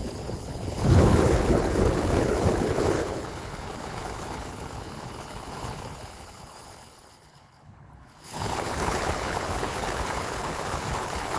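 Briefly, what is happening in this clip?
Freshly rebuilt Bosch blower motor and squirrel-cage fan of a 1981 VW Rabbit running in its housing.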